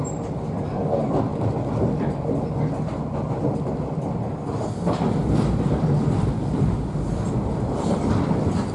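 Echizen Railway electric train running along the line, heard from inside the passenger car: a steady rumble of wheels and running gear that grows a little louder about five seconds in.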